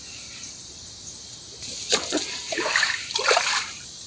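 A short bout of splashing in shallow rice-paddy water, several quick splashes over about two seconds starting about two seconds in. Underneath runs a steady high hiss of insects.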